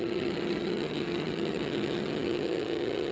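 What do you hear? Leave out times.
Porsche 917K's air-cooled flat-twelve racing engine heard onboard at speed.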